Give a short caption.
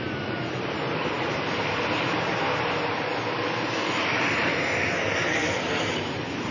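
Dirt late model race cars' V8 engines running hard around a dirt oval.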